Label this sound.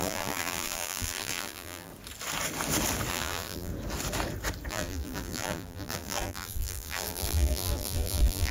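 wire brush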